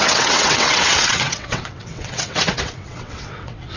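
Clear plastic bag crinkling loudly as plastic kit sprues are handled and pulled out of it, dying down after about a second and a half to faint rustling with a few small clicks of plastic parts.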